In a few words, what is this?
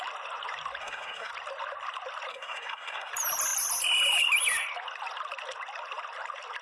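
thrush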